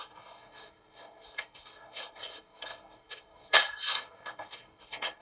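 Screwdriver prying at the clips of a sheet-metal shield cover inside a Keithley 192 multimeter: irregular small metallic clicks and scrapes, with one sharp click, the loudest, nearly four seconds in.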